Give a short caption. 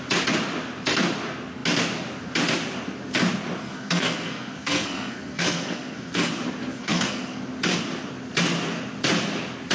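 A plastic wheelie bin struck over and over.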